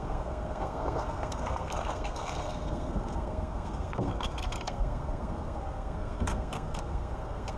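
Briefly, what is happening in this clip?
Steady low wind rumble on the microphone.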